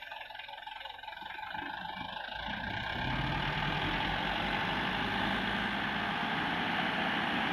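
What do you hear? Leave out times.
The diesel engine of a Mitsubishi Fuso Canter dump truck idles.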